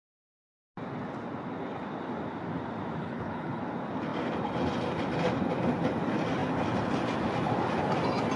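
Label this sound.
tram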